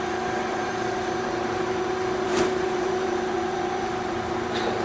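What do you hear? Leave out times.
Electric motor driving a Waukesha SP stainless-steel positive displacement pump, running steadily while it recirculates water, with a constant hum made of several fixed tones.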